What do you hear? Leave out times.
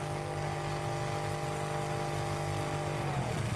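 Demolition derby cars' engines running hard.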